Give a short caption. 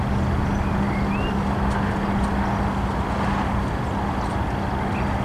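A steady low mechanical hum over outdoor background noise, with short bird chirps now and then.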